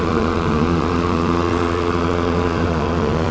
shipyard, novigrad - bicycle, pressure washers, water